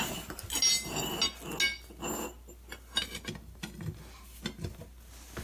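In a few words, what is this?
tire iron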